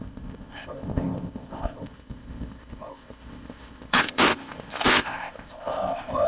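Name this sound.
shotgun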